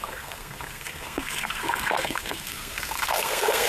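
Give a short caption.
Sludge and pancake sea ice lapping against a shore.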